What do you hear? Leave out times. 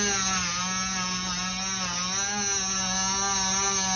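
Small electric motor of a cutting tool running as it is guided through a cut in balsa, its hum wavering up and down in pitch.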